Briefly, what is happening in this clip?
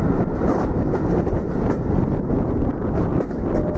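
Train running on the line, its wheels clattering steadily over the rails.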